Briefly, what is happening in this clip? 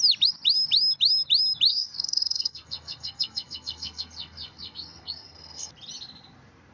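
Green domestic canary singing: long runs of fast repeated high notes.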